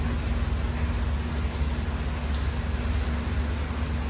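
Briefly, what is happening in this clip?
Steady rain falling, with scattered drop ticks over a low rumble.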